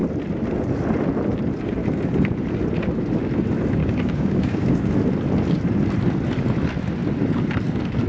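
Floatplane's aluminum floats pushing through thin lake ice: scattered sharp cracks and clinks of ice sheets breaking against the floats, over a steady rushing of wind on the microphone.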